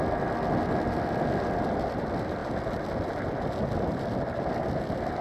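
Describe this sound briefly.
Motor scooter engine running at cruising speed, its pitch drifting slightly up and down, over a steady rush of wind and road noise.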